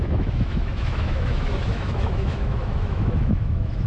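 Toyota Fortuner driving over a muddy dirt track, heard as a steady low rumble: wind buffeting the outside-mounted microphone mixed with engine and tyre noise.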